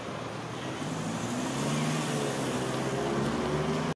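A motor vehicle's engine running close by on a city street. It comes up about a second in, and its note rises gently as it pulls away, over steady traffic noise.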